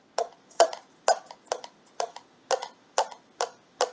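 A homemade paper-tube rooster noisemaker, a string threaded through a rolled paper tube, being played by tugging a wet paper towel down the string in small jerks. Each tug sets the string and tube squawking briefly, about three or four short squawks a second. It is meant to imitate a rooster crowing, but it sounds a little sick, almost like a chicken.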